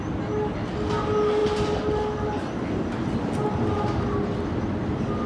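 PCC streetcar moving slowly on its rails, a steady rumble with a pitched whine that comes in about half a second in, fades, and returns briefly near the middle.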